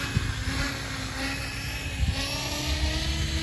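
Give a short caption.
RC 3D helicopter running, its motor and rotor giving a steady whine that edges slightly higher in pitch, over an uneven low rumble.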